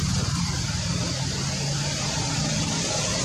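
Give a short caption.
A motor vehicle's engine running, a low hum that shifts in pitch.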